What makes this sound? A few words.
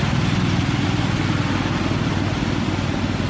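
vehicle engine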